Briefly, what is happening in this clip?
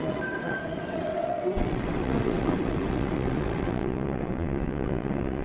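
Subway train moving along the platform, its wheels clattering over the rail joints with a steady rumble and brief wheel squeals.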